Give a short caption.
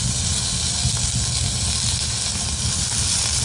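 Wagyu beef sizzling as it cooks on a very hot surface: a steady frying hiss with scattered crackles.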